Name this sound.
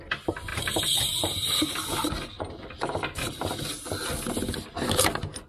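tap spanner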